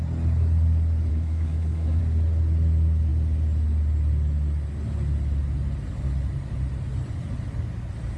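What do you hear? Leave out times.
Cockpit drone of a Piper Aztec's twin six-cylinder Lycoming piston engines and propellers on final approach and landing, wavering in a slow pulse.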